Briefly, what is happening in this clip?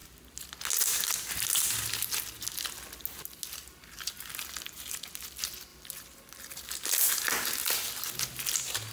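Clear slime packed with small plastic beads being squeezed and pressed by hand, crackling and popping with many quick clicks.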